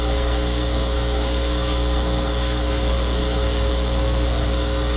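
Steady electrical hum with higher buzzing tones above it, coming from stereo speakers fed by a homemade pickup: a microwave oven transformer clamped to a steel beam. The speaker calls it the same oscillation, with a little crackling.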